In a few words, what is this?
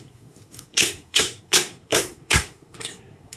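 slime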